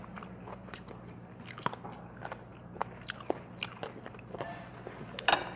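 Light clicks and taps of metal chopsticks and the crinkle of lettuce leaves as a lettuce wrap of pork hock is put together by hand, with a louder leafy rustle near the end. A steady low hum runs underneath.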